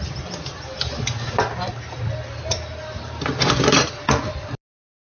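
Scattered metal clinks and knocks of hand tools and parts on an electric demolition hammer being taken apart for a field-coil change, over a faint steady hum; the sound cuts off abruptly near the end.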